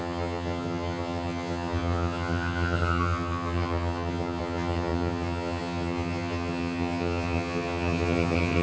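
Tokyu 2020 series electric train pulling out of a subway station, its Mitsubishi full-SiC VVVF inverter giving a steady high whine from about halfway on, with a rising motor tone near the end as it gathers speed. A steady low hum runs underneath.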